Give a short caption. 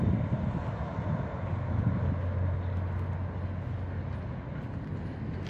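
Steady road traffic noise.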